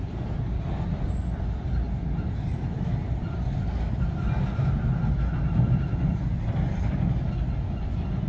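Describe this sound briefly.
Freight train of bauxite gondola wagons rolling steadily past: a continuous low rumble of steel wheels on rail, with a clank now and then.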